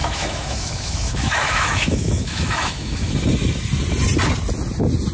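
High-pressure washer jet spraying water onto a truck trailer's wheels and underside: a hiss that swells and fades as the lance moves. Heavy wind rumble on the microphone runs underneath.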